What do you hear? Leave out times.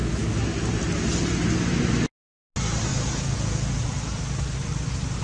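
Steady outdoor background noise.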